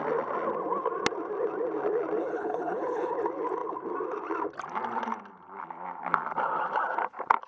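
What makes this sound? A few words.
underwater camera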